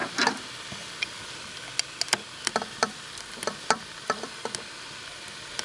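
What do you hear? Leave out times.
Clinks and knocks of glass jars and spoons as spices and salt are added to a pressure cooker.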